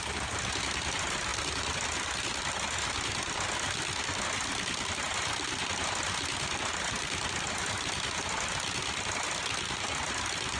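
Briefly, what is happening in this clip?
HO-scale covered hopper cars rolling past on model track, their wheels and trucks clattering in a steady run of evenly repeating clicks.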